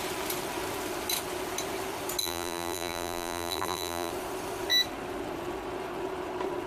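Teriyaki sauce bubbling and crackling around chicken breasts in a nonstick frying pan, with scattered sharp pops over a steady hum. About four and a half seconds in there is a short beep, and after it the high crackle thins out.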